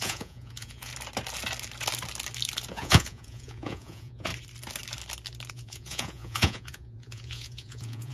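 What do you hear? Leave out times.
Clear plastic bags holding acrylic keychains crinkling as they are handled.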